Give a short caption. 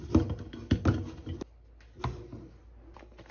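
Plastic packaging crinkling as a stick packet of ginger-tea powder is pulled from its bag and torn open.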